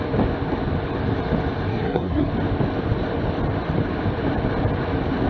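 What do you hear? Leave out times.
Steady rush of wind and tyre-on-tarmac noise from a road bicycle racing at about 29 mph.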